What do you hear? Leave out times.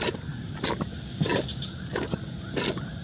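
Footsteps swishing through wet grass and puddles.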